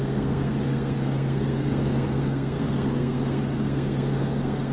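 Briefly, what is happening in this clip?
Helicopter in flight, heard from inside the cabin: loud, steady rotor and engine noise with a strong low hum that holds unchanged throughout.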